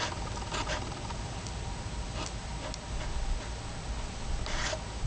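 Outdoor desert ambience: wind rumbling on the microphone, gusting louder near the end, under a steady high-pitched whine. There are a handful of short, faint scratchy rustles, about half a second in and again around two and a half and four and a half seconds in.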